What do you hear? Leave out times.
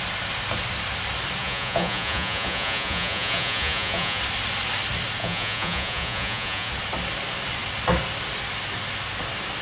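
Chopped onion sizzling in olive oil in a frying pan, with a steady hiss, while a wooden spatula stirs it and knocks against the pan every so often.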